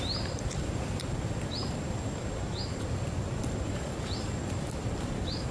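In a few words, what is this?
bird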